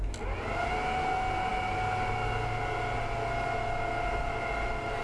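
Apple Xserve G5 rack server powering on: a click, then its cooling fans spin up to full speed with a steady whine over a rush of air, the whine climbing quickly at first and rising again near the end. The fans run flat out at power-on, before the operating system loads and quiets them.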